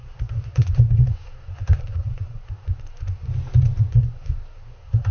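Typing on a computer keyboard in short, irregular bursts of keystrokes.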